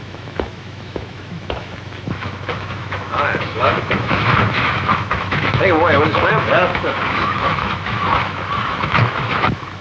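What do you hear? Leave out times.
Indistinct voices talking over the steady low hum of an old optical film soundtrack.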